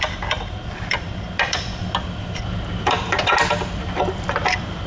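Irregular sharp metal clicks and taps of a screwdriver prying at the RTV-sealed rear timing cover of an Audi R8 4.2 L V8 engine, the cover stuck on its dowels.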